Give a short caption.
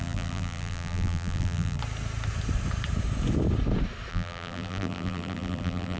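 4x4 off-road vehicle's engine running as it works along a rough trail, its revs rising and falling, with a few short knocks.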